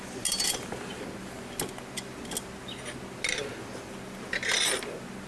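Steel arm parts of a DeWalt DW788 scroll saw clicking and knocking against each other and the table as they are handled and fitted together during reassembly: a few separate metal clicks, a sharper knock about three and a half seconds in, and a short clatter about four and a half seconds in.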